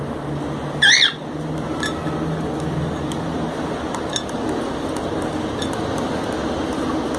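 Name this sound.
cockatiel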